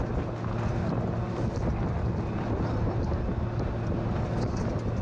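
Vehicle engine running steadily while driving over frozen lake ice, with heavy wind rushing over the microphone.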